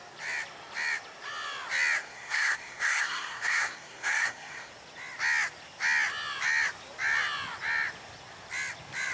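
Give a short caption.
A bird calling over and over.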